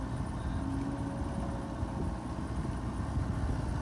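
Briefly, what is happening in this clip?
Hitachi compact excavator's diesel engine running under load as the machine digs and swings, its note rising and falling as the hydraulics work, with a few sharp knocks.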